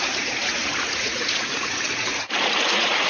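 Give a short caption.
Water of a small woodland stream running over stones.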